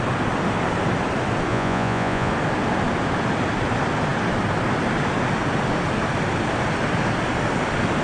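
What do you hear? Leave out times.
Steady rushing outdoor noise.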